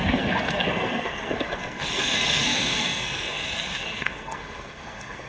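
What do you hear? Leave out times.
Scuba regulator breathing heard underwater.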